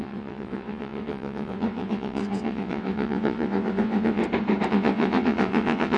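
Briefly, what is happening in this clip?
Southern Railway U class 2-6-0 steam locomotive no.1638 approaching under steam, its exhaust beating rapidly and growing louder.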